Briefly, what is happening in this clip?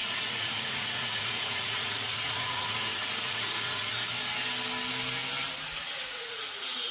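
Angle grinder with a cut-off wheel cutting through heavy-gauge (about 3/16-inch) sheet metal.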